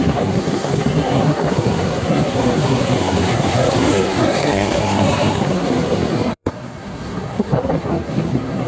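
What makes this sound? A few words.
motorcycle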